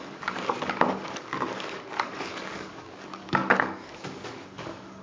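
Hard plastic fingerboard ramp handled and set on a wooden table, with paper wrapping rustling: a string of light knocks and rustles, loudest about three seconds in, over a faint steady hum.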